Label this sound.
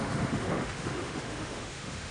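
rain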